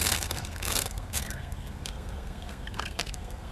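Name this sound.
plastic handling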